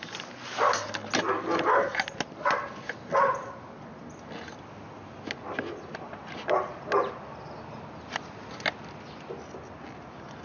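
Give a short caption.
A dog barking repeatedly in bouts of several quick barks.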